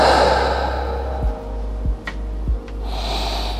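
A person breathing deeply while holding a seated forward-fold stretch: two long, soft breaths, one at the start and another near the end, with a few faint low knocks in between.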